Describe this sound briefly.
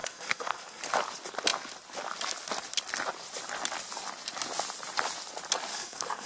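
Hikers' footsteps crunching on a dirt and gravel trail, a steady run of irregular short steps and taps.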